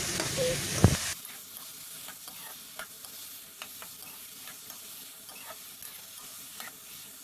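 Cut ridge gourd and tomato sizzling in hot oil in a kadai while a metal spatula stirs them, scraping and clicking against the pan. The sizzle drops sharply about a second in, leaving a quieter sizzle under the scattered scrapes.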